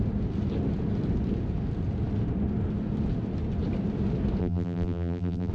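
Cabin noise inside a Tesla rolling slowly on wet pavement in the rain: a steady low rumble with a faint steady hum, and scattered light ticks of raindrops on the glass roof.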